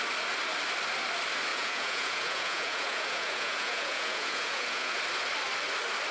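Heavy rain pouring down steadily on a corrugated metal shelter roof and wet pavement: a dense, even hiss.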